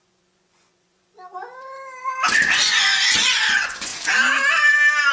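Two cats fighting through a glass door: a yowl rising in pitch about a second in, then a loud, noisy burst of hissing and screeching as they swat at each other, ending in a long yowl that slowly falls in pitch.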